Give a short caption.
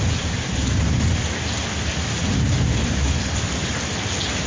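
Steady rain falling, with low rolling rumbles of thunder that swell and fade several times.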